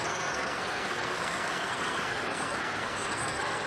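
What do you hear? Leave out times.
Floodwater rushing through a swollen drainage channel: a steady noisy rush.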